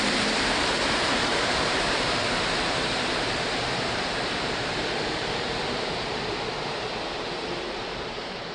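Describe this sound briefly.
Rubber-tyred Montreal Metro train pulling away into the tunnel: a steady rushing rumble that slowly fades as it goes.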